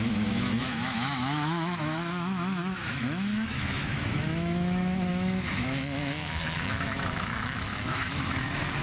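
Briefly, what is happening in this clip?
Several vintage motocross motorcycles racing at once, their engines revving up and dropping back over and over as the riders accelerate, shift and ease off for the turns.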